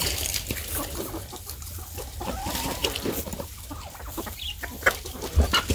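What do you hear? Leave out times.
Backyard chickens clucking softly as they forage.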